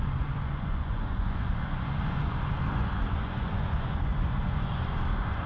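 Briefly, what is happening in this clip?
New Holland FR9060 self-propelled forage harvester running steadily while chopping maize and blowing it into a trailer alongside. A constant engine drone mixes with the rushing noise of the chopping and crop flow.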